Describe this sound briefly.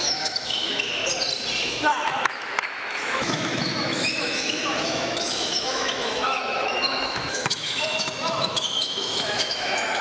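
Basketball game sound in a gym: a ball bouncing on the hardwood floor among many short thuds, over indistinct shouting and chatter from players, all echoing in the large hall.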